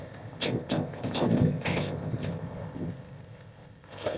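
Sonalika tractor's diesel engine running as the tractor pulls away with its tipper trailer raised, uneven with several loud bursts.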